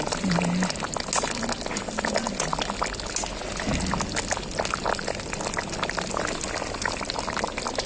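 Pot of dried-fig jam boiling hard over a wood fire, a steady dense crackle of bursting bubbles, with a few sharper clicks, the loudest about a second in.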